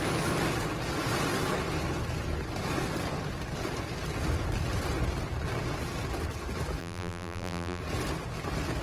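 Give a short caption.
Heavy rain pelting a car's roof and windshield, heard from inside the cabin: a steady rushing hiss full of fine, irregular drop impacts.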